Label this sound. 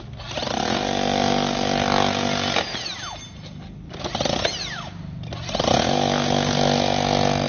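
rotary hammer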